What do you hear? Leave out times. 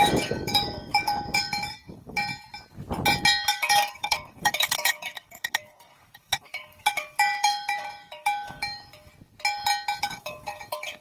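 Metal sheep bell clanking irregularly as the sheep wearing it moves and grazes.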